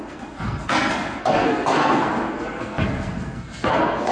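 Padel rally: a series of about six sharp knocks of the ball off solid padel rackets and the court's glass walls, each echoing in a large hall.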